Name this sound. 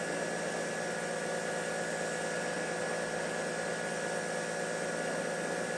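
pressure washer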